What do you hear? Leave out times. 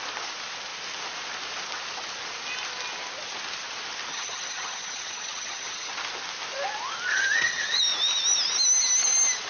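Steady rain falling on the pavement and lawn, with a few scattered drips.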